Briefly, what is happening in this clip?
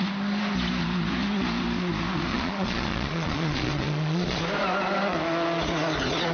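Ford Fiesta R5 rally car's turbocharged four-cylinder engine, revved hard and lifted again and again as it drives a stage.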